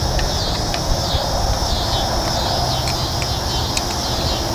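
A steady chorus of insects chirping in repeating high pulses, with a few light metallic clicks from a screwdriver working the screws of an antenna's boom clamp; the loudest click comes about four seconds in.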